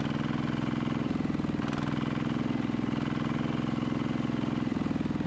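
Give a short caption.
Engine-like running of a miniature iron-wheeled power tiller.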